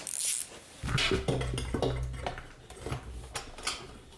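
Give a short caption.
Socket ratchet wrench clicking as it runs the nut down on the mini bike's seat bolt.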